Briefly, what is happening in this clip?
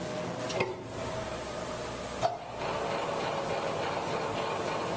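Grob 4V-24 vertical bandsaw, driven by its three-phase motor, running with the blade turning freely and nothing being cut: a steady whir with a faint hum, broken by a couple of short dips.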